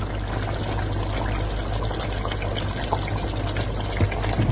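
Lamb curry simmering in a large non-stick pan: a steady bubbling with small scattered pops, over a low steady hum.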